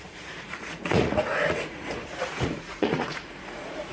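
Cardboard shipping box being handled: knocking and scraping of cardboard as a nested inner box is worked out of it, with two sharp thumps, one about a second in and one about three seconds in.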